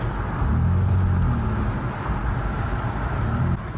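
Muffler-deleted exhaust of a 2013 Ford Explorer's 3.5-litre V6, pulling at steady revs with a low, even tone over road noise; the exhaust note comes up about a second in and cuts off sharply near the end.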